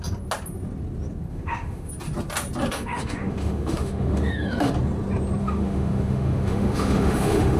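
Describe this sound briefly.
Scattered clicks and knocks.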